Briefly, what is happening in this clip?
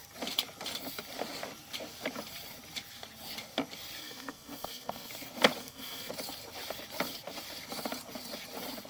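Sewer-scope push cable being fed down a sewer line.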